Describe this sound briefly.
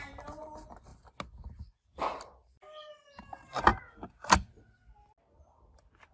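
Clicks and knocks of hard plastic Roomba chassis parts being handled, unscrewed and fitted together.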